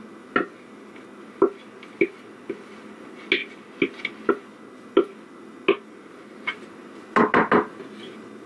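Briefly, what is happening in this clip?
Spatula scraping thick beer-bread batter out of a mixing bowl into a loaf pan: irregular short scrapes and taps against the bowl.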